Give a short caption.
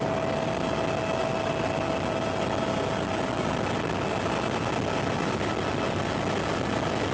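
Helicopter in flight heard from inside the cabin.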